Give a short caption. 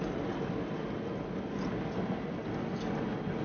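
Steady engine and road noise inside a moving car's cabin, with a faint low hum.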